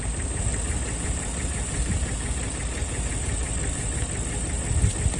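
An engine idling steadily with a low rumble, from a truck or tractor standing in the yard.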